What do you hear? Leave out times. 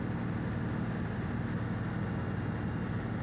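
Airport apron bus's engine running steadily, heard from inside the cabin as it drives across the tarmac.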